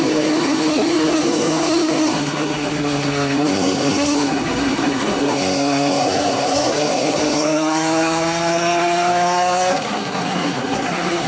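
Sport motorcycle engine at high revs heard from an onboard camera, with wind rushing over the mount. The revs dip about two seconds in, climb slowly from about five seconds in as the bike pulls in gear, then drop about nine seconds in as the throttle closes and the sound gets a little quieter.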